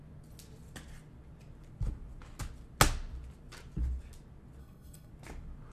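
Trading cards and a clear plastic rigid card holder being handled, with scattered light clicks and taps and one sharp click a little past halfway.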